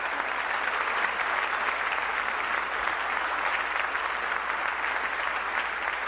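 Audience applauding: a steady, dense patter of many hands clapping that begins to die away near the end.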